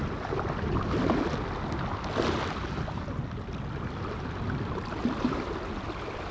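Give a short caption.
Small sea waves breaking on a pebble beach and washing over the stones.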